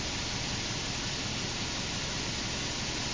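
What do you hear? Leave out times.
Steady outdoor background hiss with a low rumble beneath it and no distinct events.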